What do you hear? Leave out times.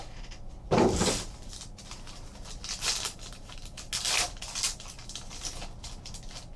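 Foil trading-card pack wrappers crinkling and being torn open by hand, in several short rips.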